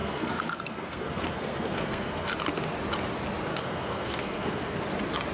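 Cooked mountain crab shell being cracked and chewed, a few sharp crunches, the loudest about half a second in and again about two and a half seconds in, over the steady rush of a mountain stream.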